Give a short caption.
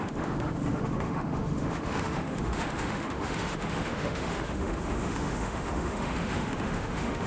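Wind rushing over the microphone of a Royal Enfield Bullet single-cylinder motorcycle at highway speed, with the engine running underneath.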